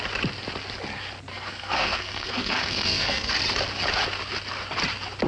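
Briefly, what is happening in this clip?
Men grunting and breathing hard with effort.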